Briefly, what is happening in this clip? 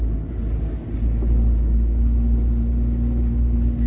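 Car engine and tyres rumbling over a rough lane, heard from inside the cabin.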